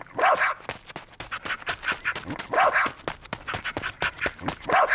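A dog barking three times, about two seconds apart.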